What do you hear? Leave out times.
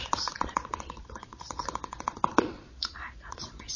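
Fingernails tapping and clicking rapidly on a small plastic slime container, in quick runs of taps.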